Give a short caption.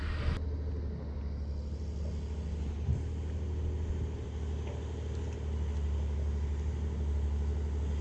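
Steady low rumble of a distant JCB digger's diesel engine running.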